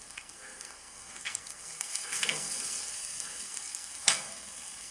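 Duck breast sizzling on the grate of a charcoal kettle grill, getting a little louder about two seconds in. One sharp click about four seconds in.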